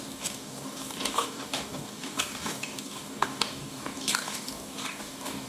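Close-up mouth sounds of chewing a mouthful of sushi roll: faint, irregular small wet clicks and crunches.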